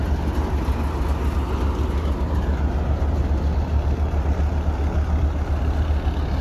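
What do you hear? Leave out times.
Tractor-driven wheat thresher running steadily under load, fed by hand. A 1998 Massey Ferguson 240's three-cylinder diesel gives a constant low drone, with the thresher's drum and fan noise over it.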